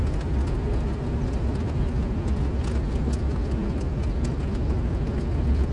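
Rain falling into standing water on paving: a steady wash of sound scattered with many small sharp drop ticks, over a steady low rumble.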